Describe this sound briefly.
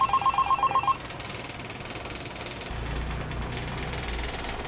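Smartphone ringing with an incoming call, set to a classic telephone-bell style ringtone.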